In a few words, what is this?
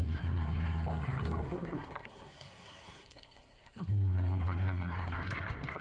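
scuba bubbles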